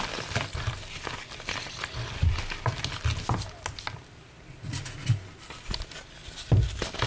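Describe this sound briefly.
Water-soaked blocks of reformed gym chalk crushed and crumbled by hand over a tub of water: a crackly, sizzling crunch in bursts, with lulls between handfuls and a few soft thuds as lumps drop.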